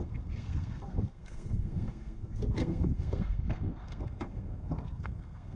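Wind buffeting the microphone in an open boat, a steady low rumble, with scattered knocks and taps from gear being handled aboard.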